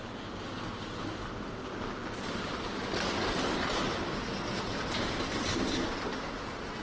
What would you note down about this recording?
Binaural Recording. General atmosphere in The Hagues beautiful Passage. Recorded as part of "The Hague Sound City" for State-X/Newforms 2010.